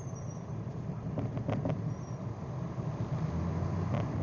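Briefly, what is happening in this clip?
Road traffic heard from a moving vehicle: a steady low rumble of engines and tyres.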